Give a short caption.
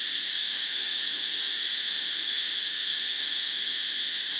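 Insect chorus: a steady, unbroken high-pitched buzzing drone that holds the same level throughout.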